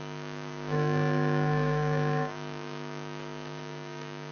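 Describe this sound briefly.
Steady electrical mains hum picked up in the recording, with no other sound.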